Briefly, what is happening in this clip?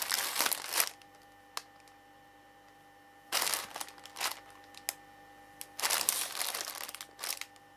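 Plastic wrapper of a Maruchan Okinawa soba five-serving instant noodle multipack crinkling as it is handled and turned over.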